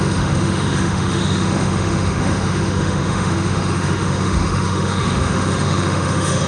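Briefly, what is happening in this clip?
Keisei 3400-series electric train running as heard from the driver's cab as it pulls away from a station: a steady low motor and gear hum with rail and wheel noise, and an occasional click from the track.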